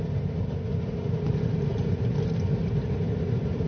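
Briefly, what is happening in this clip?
A steady low hum runs underneath.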